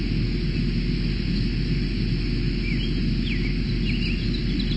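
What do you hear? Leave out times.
Birds chirping, many short quick chirps scattered throughout, over a steady low rumble.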